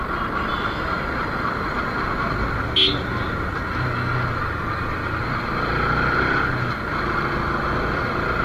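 Bajaj Pulsar 200 NS single-cylinder engine running steadily under way, mixed with wind noise at a helmet-mounted camera. A short, loud horn beep sounds once, about two and a half seconds in.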